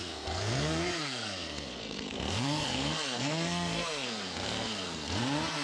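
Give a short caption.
Husqvarna two-stroke chainsaw cutting branches off felled red pine.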